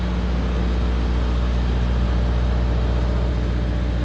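Semi truck's diesel engine idling steadily.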